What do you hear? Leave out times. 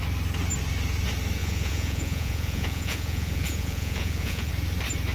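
Air-cooled Volkswagen Kombi's flat-four engine droning steadily, with tyre noise on a wet road, heard from inside the cab while driving.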